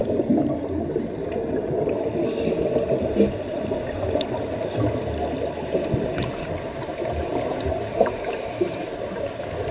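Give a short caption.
Scuba divers' exhaled bubbles from their regulators gurgling continuously, heard underwater and muffled.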